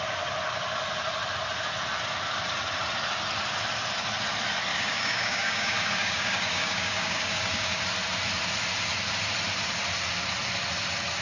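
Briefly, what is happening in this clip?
HO scale model passenger trains running past on the layout: a steady rolling noise of metal wheels on the rails with the hum of the locomotive motors.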